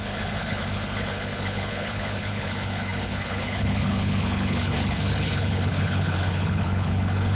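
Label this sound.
car engine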